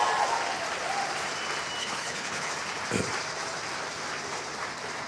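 Conference audience applauding, loudest at first and then settling into steady clapping.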